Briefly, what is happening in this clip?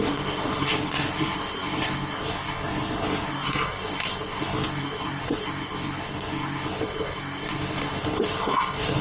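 Origami paper being folded and creased by hand: scattered soft rustles, crinkles and small taps.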